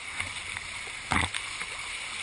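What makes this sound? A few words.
river rapids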